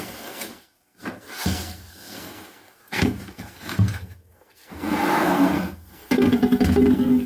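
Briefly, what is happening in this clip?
Plastic containers, tubs and sacks being shifted and rustled across a floor, scraping in irregular bursts with short quiet gaps between.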